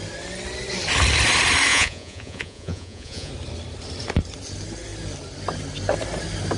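Cordless drill/driver running for about a second, backing out a door mirror mounting screw, followed a few seconds later by a single sharp click.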